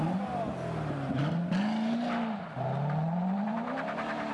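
Chevrolet Corvette C6 V8 accelerating away. The revs climb, fall back sharply twice as it shifts up, then climb again.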